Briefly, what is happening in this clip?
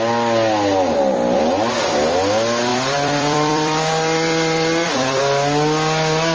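Large Stihl chainsaw running at high revs as it cuts through a huge tree root.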